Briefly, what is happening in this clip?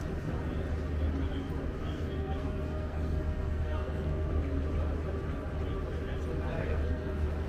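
Ambience of a large airport terminal hall: a steady low hum with a couple of constant tones over it, and faint voices of people nearby.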